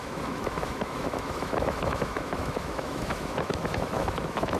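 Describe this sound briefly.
Strong wind buffeting the microphone: a loud, steady rush with many small crackles.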